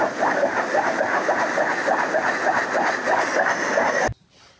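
Pet grooming dryer blowing steadily, with a rapid flutter in the air stream about four to five times a second. It cuts off suddenly about four seconds in.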